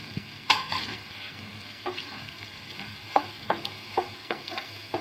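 Spatula stirring and scraping scrambled eggs with onion in an oiled nonstick pan over a faint sizzle: one sharp knock on the pan about half a second in, then a run of short scrapes, about two a second, from about one and a half seconds in.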